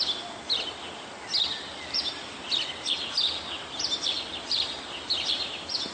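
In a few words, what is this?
bird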